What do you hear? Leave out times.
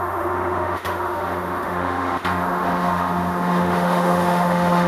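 Cessna 172's piston engine and propeller at climb power, growing steadily louder as the plane passes overhead.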